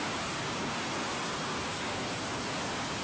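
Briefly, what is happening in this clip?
F/A-18 Super Hornet jet engines running on a carrier flight deck: a steady high turbine whine over a rushing noise.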